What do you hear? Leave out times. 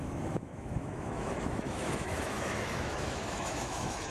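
Jet engines of a Boeing 737-800 airliner on final approach and touchdown: a steady rushing roar with a faint high whine over it, with wind buffeting the microphone.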